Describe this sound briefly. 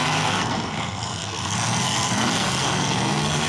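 Several demolition-derby pickup trucks' engines running loud and revving, rising and falling over and over as the trucks drive and ram each other.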